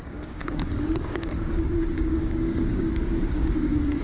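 Electric bike ridden fast, heard from a camera mounted on the bike: rumble of wind and road on the microphone, with a steady hum that rises a little and then eases, and a few light clicks.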